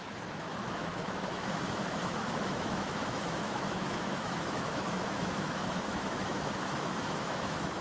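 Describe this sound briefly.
Mountain brook rushing steadily. It grows gradually louder.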